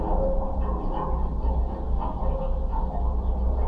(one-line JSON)
{"title": "Pakalniai, Lithuania, abandoned bridge", "date": "2020-06-23 13:40:00", "description": "abandoned metallic bridge construction on the lake: it surely remembers soviet times when there was recreation base...a pair of contact mics and geophone on it.", "latitude": "55.44", "longitude": "25.47", "altitude": "162", "timezone": "Europe/Vilnius"}